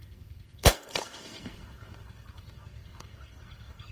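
A single loud shotgun blast about a second in, fired into a flock of white egrets, with a fainter second bang right after it and a short trailing echo.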